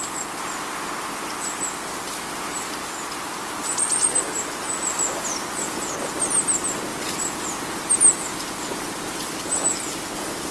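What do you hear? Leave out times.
Outdoor ambience of steady wind rushing, with small birds calling in many short, very high, thin chirps, some sliding downward, throughout.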